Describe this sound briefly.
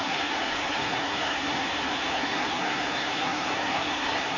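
Steady mechanical whir with a constant low hum and a fainter high whine, unchanging throughout.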